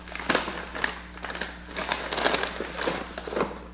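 Plastic shopping bag crinkling and rustling in irregular crackles as a box is pulled out of it, dying down near the end.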